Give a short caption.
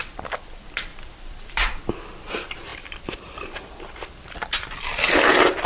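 Chewing and biting crisp, juicy watermelon, with wet crunching clicks throughout.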